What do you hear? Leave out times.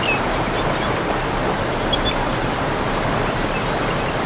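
Steady outdoor background noise, an even rushing hiss.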